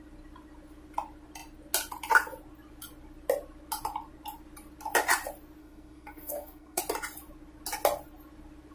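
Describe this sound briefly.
A spoon scraping and knocking against a mixer jar and bowl as thick urad dal batter is scooped out: a dozen or so irregular clinks and scrapes over a faint steady hum.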